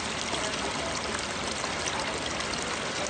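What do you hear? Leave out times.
Decorative rock fountain running: water spilling steadily from a spout and splashing into the basin below.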